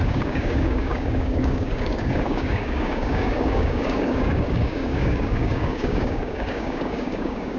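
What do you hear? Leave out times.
Wind buffeting the camera microphone over the rumble of a mountain bike's tyres on a rough trail, with occasional knocks and rattles.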